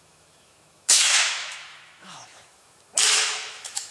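Two gunshots about two seconds apart, each a sharp crack that fades away over most of a second.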